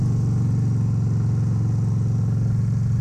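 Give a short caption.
Yamaha Virago 250's small air-cooled V-twin engine running steadily while the motorcycle is ridden.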